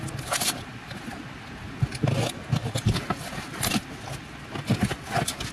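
A craft knife drawn along the metal edge of a see-through ruler, cutting through a paper template and leather, with scattered soft clicks and short scrapes as the blade and ruler are handled.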